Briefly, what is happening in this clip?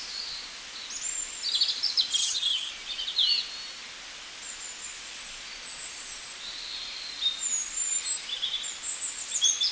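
Birds chirping in many short, high calls and quick pitch glides, over a faint steady hiss.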